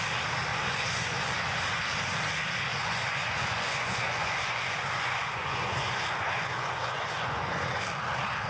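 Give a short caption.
Several Aermacchi MB-339 jet trainers running their engines on the ground: a steady, dense jet noise with a thin high whine held on top.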